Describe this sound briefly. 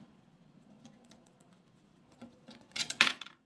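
Small metal clinks and clicks from hand tools, screws and loose parts being handled while an old rusty exhaust fan is taken apart, with a wrench working the bolts of its mounting bracket. A few louder metal knocks stand out among the clicks.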